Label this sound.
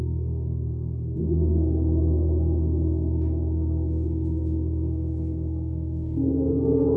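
gong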